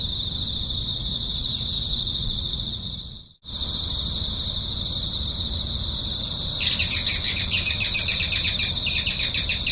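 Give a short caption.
A steady, high-pitched insect drone runs throughout.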